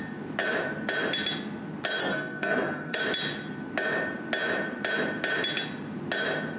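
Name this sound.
hammer on anvil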